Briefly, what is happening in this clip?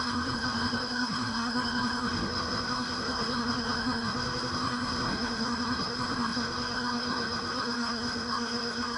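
Twin motors and propellers of an RC airplane in flight, picked up close by its onboard camera: a loud, steady whine.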